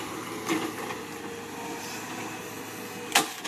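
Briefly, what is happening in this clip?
CAT hydraulic excavator's diesel engine running steadily while its bucket breaks and crushes felled tree limbs and trunks. Repeated cracking and splintering of wood sounds over the drone.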